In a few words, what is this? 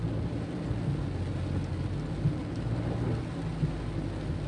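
rain on car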